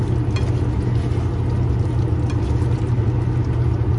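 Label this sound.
hum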